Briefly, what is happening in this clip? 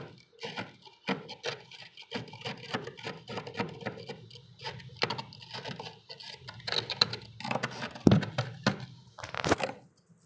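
Knife scraping thick frost off the inside walls of a freezer: a run of irregular scrapes and crunches as the ice is shaved and broken loose.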